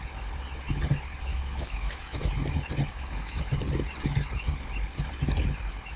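Typing on a computer keyboard: quick, irregular key clicks over a faint low hum.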